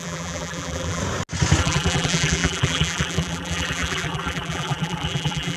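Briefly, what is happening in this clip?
Roadside traffic noise with a motor vehicle's engine running.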